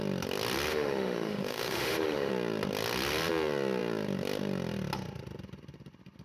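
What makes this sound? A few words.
chainsaw engine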